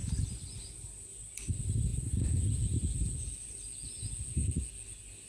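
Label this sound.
insects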